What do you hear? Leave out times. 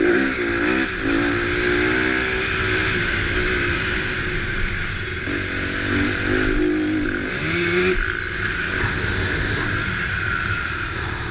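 Motocross dirt-bike engine revving up and down again and again as the bike is ridden hard around a dirt track, heard up close from an onboard camera.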